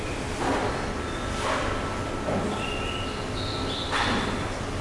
古込 Narita, Chiba Prefecture, Japonia - food court
ambience of the food court at the Narita airport early in the morning. Restaurants and observation desk were still closed. You can hear rumbling coming from a few kitchens as cooks already arrived and do some preparations. (roland r-07)